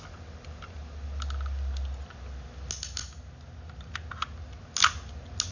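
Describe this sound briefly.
Hands handling a plastic toy excavator: scattered sharp clicks and clacks of hard plastic parts, some in quick clusters.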